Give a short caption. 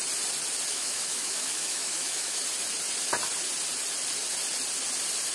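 Waterfall rushing steadily, a constant hiss of falling water.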